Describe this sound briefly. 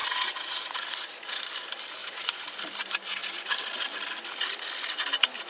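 Wet waterproof sandpaper scrubbed back and forth by hand over a rusty chrome-plated steel motorcycle carrier, a rasping rub that rises and falls with each stroke as it slowly works the rust off.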